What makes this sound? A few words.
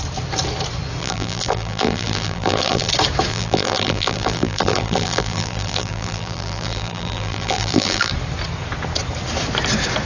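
hand tools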